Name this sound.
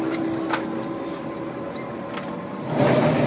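vehicle engine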